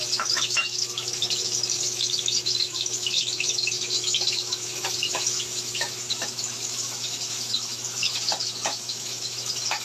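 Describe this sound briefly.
Chopped onion and garlic sizzling in hot oil in an aluminium wok.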